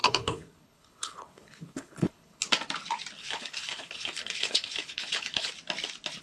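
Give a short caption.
A spoon stirring a powdered drink mix in a clear plastic cup with little water: a few knocks early on.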